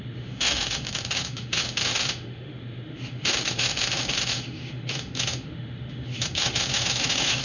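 Small RC servos whirring in five short bursts, driving the flying wing's control surfaces as the newly installed gyro stabilizer reacts.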